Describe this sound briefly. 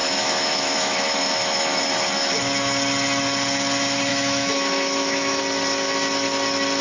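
Bosch Colt trim router running steadily at high speed with a 1/8-inch single-flute end mill, cutting a tenth-of-an-inch-deep pass into scrap shelving board. Below its whine.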